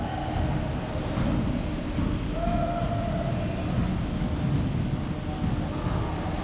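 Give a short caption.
A loud, steady machine-like rumble.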